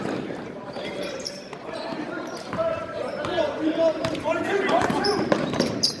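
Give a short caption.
A basketball bouncing on a hardwood gym floor as players dribble, with people's voices calling out through the play, echoing in the gymnasium.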